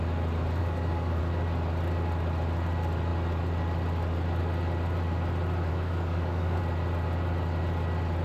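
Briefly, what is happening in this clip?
Oliver 1550 tractor engine running at a steady speed, a constant loud low drone with no change in pitch.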